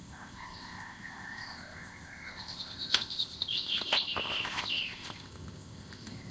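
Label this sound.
bird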